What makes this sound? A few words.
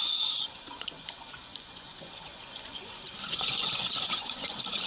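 diver breathing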